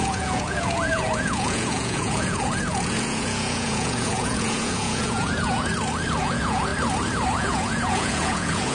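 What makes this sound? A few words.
siren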